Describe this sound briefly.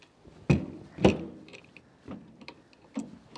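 Footsteps in snow and knocks and clicks from handling a wooden rabbit hutch's wire-mesh door and latch.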